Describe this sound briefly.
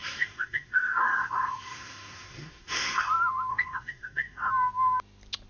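A person whistling a wandering tune in short phrases that slide up and down, broken by several brief bursts of breathy hiss.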